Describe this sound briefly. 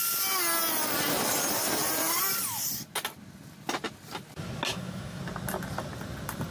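Angle grinder with a cut-off disc cutting through square steel tube.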